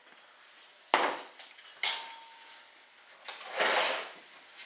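Cans and cups being handled and set down on a wooden workbench: a sharp knock about a second in, a second knock with a brief metallic ring, then a longer scraping rustle near the end.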